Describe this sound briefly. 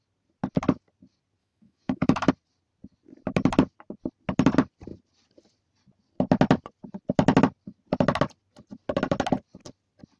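Wood chisel being struck again and again, chopping a notch out of the corner of a timber frame member. The strikes come in irregular runs of several, with short pauses between.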